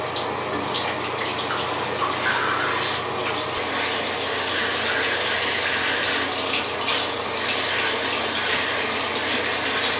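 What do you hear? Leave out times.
Tap on a ceramic bathroom washbasin turned on, water running steadily into the basin.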